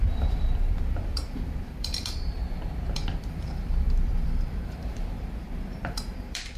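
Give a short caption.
Scattered metal clinks and ticks as a drill stand's column rod is seated in its base and the two Allen screws holding it are worked with an L-shaped Allen key, over dull handling bumps.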